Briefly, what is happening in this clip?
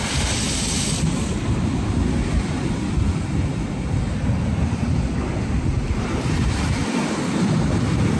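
Wind buffeting the microphone in an uneven low rumble, over the steady wash of sea surf on shore rocks.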